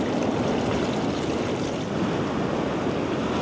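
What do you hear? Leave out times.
Sea water washing on the shore: a steady rush of small waves.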